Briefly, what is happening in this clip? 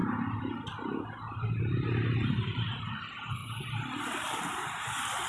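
Road traffic going past.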